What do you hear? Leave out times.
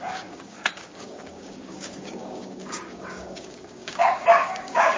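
Young Caucasian Shepherd dogs barking and yipping in short, repeated bursts.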